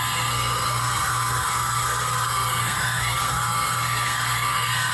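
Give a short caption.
Small handheld electric air blower running steadily, a constant hum with a higher tone over it, as it blows wet acrylic paint outward into a bloom.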